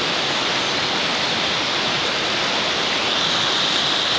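River water rushing steadily over rocks through a fast, shallow riffle.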